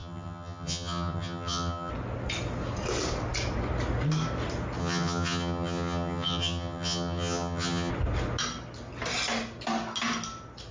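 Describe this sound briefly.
Metal spoons and chopsticks clinking and scraping against ceramic bowls during a meal, in many short, irregular clicks.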